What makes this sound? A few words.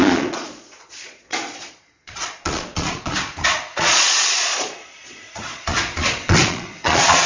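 taping knife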